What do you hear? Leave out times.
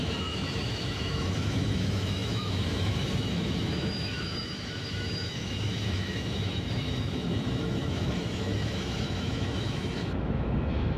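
Amtrak Superliner bilevel passenger cars rolling slowly past on curved track: steady wheel rumble, with thin high wheel squeal coming and going.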